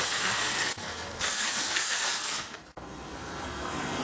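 A steady, even hiss of outdoor noise, broken by sudden cuts about a second in and again near three seconds.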